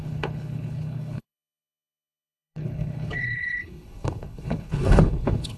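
Emerson microwave oven running with a steady low hum, broken by a dropout of about a second. About three and a half seconds in, it gives a single half-second beep at the end of its cycle and the hum stops, followed by scattered knocks and handling noises.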